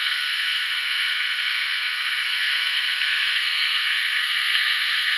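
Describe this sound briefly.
Handheld plasma cutter cutting through 3 mm steel sheet: a steady high-pitched hiss from the arc and its air jet.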